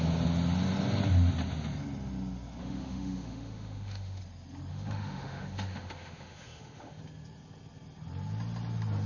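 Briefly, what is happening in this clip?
Land Rover Defender engine revving hard while its mud-terrain tyres spin and churn through deep snow, the vehicle stuck and not moving forward.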